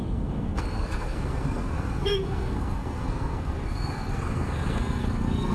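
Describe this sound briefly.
Motorcycle riding in slow, jammed city traffic: a steady engine and road rumble, with a few short car horn toots from the surrounding vehicles.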